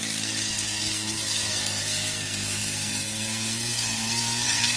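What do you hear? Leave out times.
Soft-wash spraying onto a tile roof: a steady hiss of spray and running water over the hum of the sprayer's pump.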